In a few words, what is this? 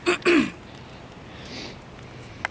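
laugh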